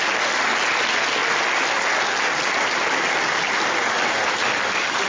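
Audience applauding, a steady dense clapping that holds at an even level throughout.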